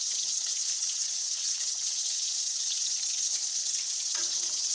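Masala-coated fish pieces deep-frying in hot oil in a kadai: a steady, high sizzle. A single short knock comes about four seconds in.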